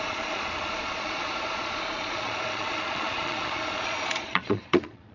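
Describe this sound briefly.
Electric heat gun running steadily, its fan whining and air rushing as it shrinks adhesive-lined heat-shrink tubing onto a crimped copper lug of a battery cable.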